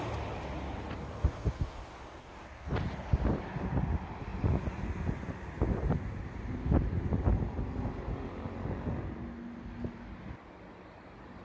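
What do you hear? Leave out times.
An articulated city bus passes close by.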